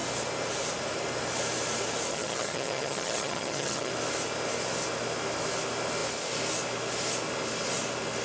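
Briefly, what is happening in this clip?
Belt grinder running with a knife handle held against the abrasive belt, grinding and shaping the handle material.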